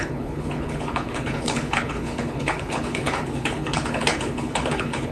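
A cat scratching on its scratcher: a quick, irregular run of faint scratchy clicks.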